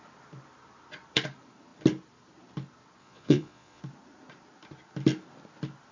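Scattered small clicks and taps as fingers seat a WiFi card and its small bracket in a motherboard slot. There are about half a dozen, the sharpest between about one and a half and three and a half seconds in.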